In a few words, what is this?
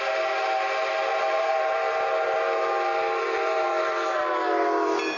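steam locomotive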